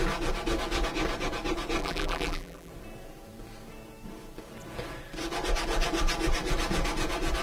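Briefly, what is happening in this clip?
A blue sanding stick rubbed back and forth in quick, even strokes along the edge of a leather strap, sanding the edge smooth.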